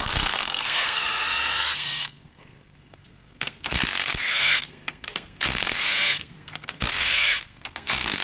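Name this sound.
impact wrench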